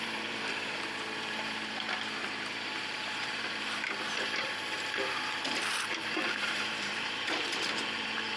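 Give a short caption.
Mini excavator running steadily as its bucket digs into the soil, with scattered scrapes and knocks throughout.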